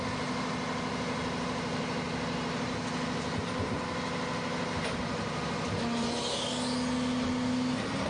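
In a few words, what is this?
garbage truck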